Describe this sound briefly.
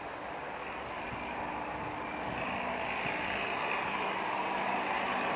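A light propeller plane's piston engine at full takeoff power, growing louder as the plane accelerates and climbs past.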